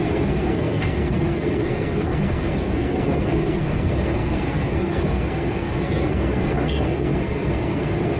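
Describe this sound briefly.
Taiwan Railways Fu-Hsing class passenger carriage running along the line, heard from inside: a steady rumble of wheels on rail, broken by a few sharp clicks.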